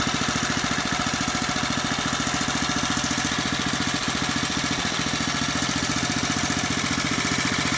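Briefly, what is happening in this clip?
Freshly rebuilt Norton Villiers F12 single-cylinder, air-cooled stationary engine running steadily with a fast, even firing beat.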